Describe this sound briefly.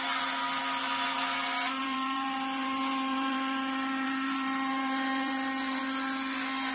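Spindle of a five-axis CNC router running at speed while trimming a vacuum-formed plastic part: a steady whine over a cutting hiss, its pitch shifting a few times as the head moves.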